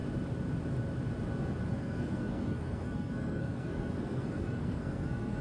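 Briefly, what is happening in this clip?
Cabin noise of a Boeing 737-700 in flight: the CFM56 jet engines' steady drone and airflow noise, with a faint steady whine held over it.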